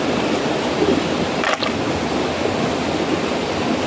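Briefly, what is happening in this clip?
Steady rushing of a flowing river.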